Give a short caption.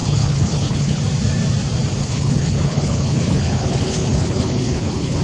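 Steady low rumble with a hiss of outdoor background noise, unchanging throughout.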